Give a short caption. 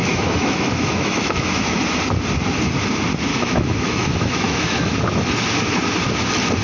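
Steady rumble of a moving passenger train's carriage running on the rails, with wind from the open window buffeting the microphone.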